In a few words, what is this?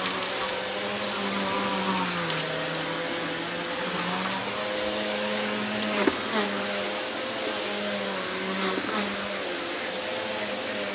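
vacuum cleaner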